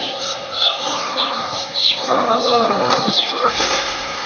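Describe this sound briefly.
Songbirds chirping with many short, quick calls, some falling in pitch, and a few held notes.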